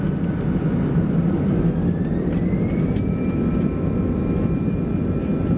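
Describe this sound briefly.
Airbus A320 jet engines spooling up to take-off thrust, heard from inside the cabin.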